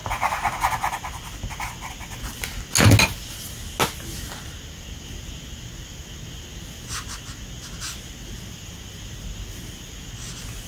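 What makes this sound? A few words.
colored pencil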